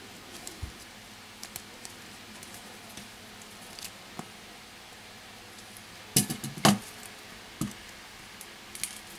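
Handling noise of a phone's mid-frame and a glue tube on a rubber work mat: scattered small clicks and taps, with a louder cluster of knocks about two-thirds of the way through.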